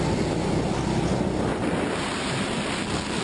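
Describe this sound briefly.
A racing go-kart's motor running hard, its pitch rising and falling as the kart speeds up on the straights and eases off for the corners, with wind buffeting the onboard microphone.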